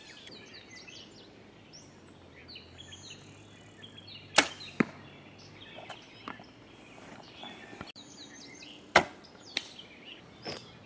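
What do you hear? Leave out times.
Compound bow shots.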